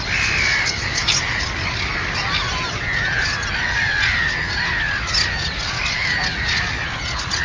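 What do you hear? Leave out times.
Waterbirds calling over one another.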